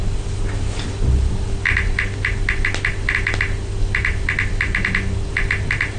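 Smartphone on-screen keyboard clicking as a message is typed: about twenty soft, quick key taps in three short runs, faint over a low room hum.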